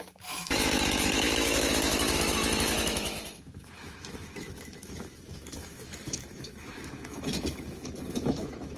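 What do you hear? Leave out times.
Repeated scraping and sawing strokes of hand tools working a log.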